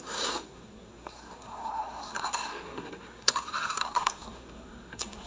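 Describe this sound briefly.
A person chewing mouthfuls of crushed ice: irregular crunching and crackling, with a few sharp cracks now and then.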